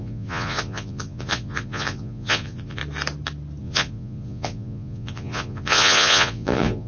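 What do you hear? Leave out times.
Crinkling and tearing of thin plastic shrink wrap as it is peeled off a plastic capsule ball, with scattered clicks and taps of the hard plastic tube and ball.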